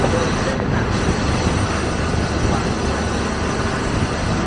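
Steady low rumble of the KTM Ekspres Rakyat Timuran sleeper train running along the track.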